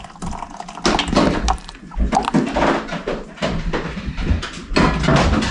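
Dogs playing on the floor upstairs, heard through the ceiling: irregular thumps and scuffles, with the loudest thumps about two and five seconds in.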